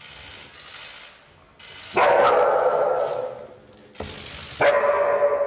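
Akita Inu dog calling out twice, each call drawn out for about a second.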